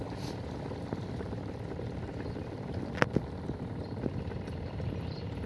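Steady low outdoor background rumble, with one sharp click a little past three seconds in.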